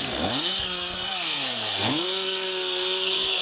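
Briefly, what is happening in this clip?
Stihl chainsaw cutting up a felled tree's trunk and branches, revving up into each cut and dropping back to idle again and again.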